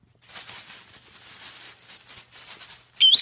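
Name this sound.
plastic bag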